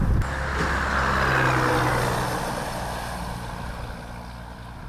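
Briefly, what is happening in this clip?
Road vehicle noise.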